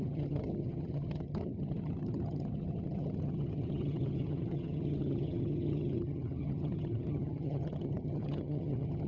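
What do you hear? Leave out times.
Motorcycle engines running at low speed in slow street traffic, the camera bike's own engine loudest.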